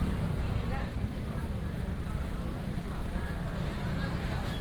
Zhongyang N. Rd., Sanchong Dist., New Taipei City - Walking through the traditional market
Walking through the traditional market, Traffic sound, Many motorcycles